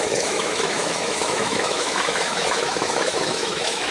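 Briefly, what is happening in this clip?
Small forest waterfall and stream, water splashing and rushing steadily over rocks.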